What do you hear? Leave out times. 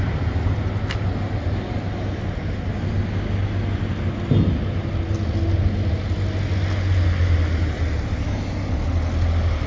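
Street traffic and vehicle engines running.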